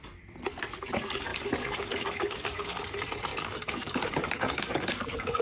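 Water pouring and glugging out of an upturned plastic water bottle into a plastic pitcher, splashing in a steady stream with irregular glugs. It starts about half a second in.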